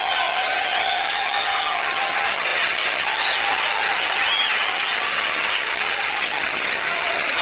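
Live concert audience applauding and cheering, with shouts and a few high whistles rising and falling over the clapping.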